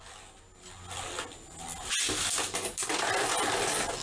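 Beyblade Burst spinning tops, Judgement Joker among them, whirring in a plastic stadium. From about two seconds in they collide, with loud clashing and scraping and sharp clicks.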